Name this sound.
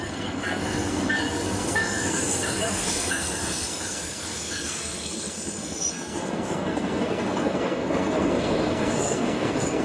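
freight train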